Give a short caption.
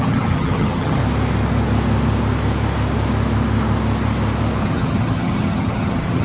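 A large gong-like metal instrument ringing on after a strike: a deep, sustained drone with an even, fast pulsing waver and a steady higher tone above it.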